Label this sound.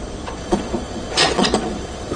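small parts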